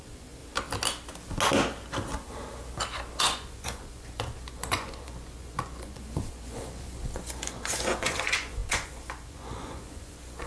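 Plastic LEGO pieces being pressed and snapped together: irregular clicks and clacks as slope pieces are fitted onto the plates of a roof section, a few louder snaps among them.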